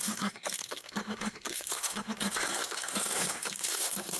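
Thin clear plastic zip-lock bag crinkling and crackling as it is handled, with a dense run of short irregular crackles, heaviest in the second half.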